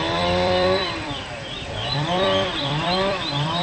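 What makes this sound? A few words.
farm animal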